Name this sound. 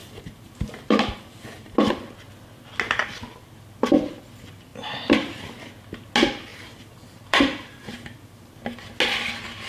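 dough scraper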